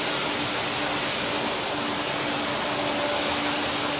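Montana Crystal Rock ski-grinding machine running a wet finishing pass: a steady rush of grinding and water spray inside the enclosure, with a faint low hum that keeps coming and going.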